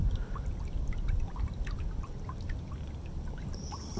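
Shallow creek water trickling faintly over pebbles, with small scattered bubbling plinks.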